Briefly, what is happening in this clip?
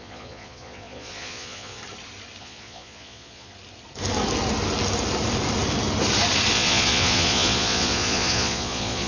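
Minced-meat kebab patties sizzling on a hot ridged grill.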